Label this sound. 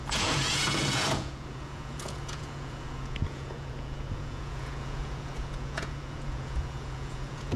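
cordless screwdriver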